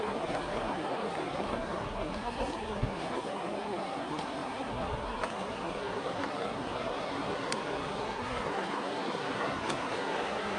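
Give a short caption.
Steady rush of a shallow mountain stream flowing over rocks, with a few faint clicks scattered through it.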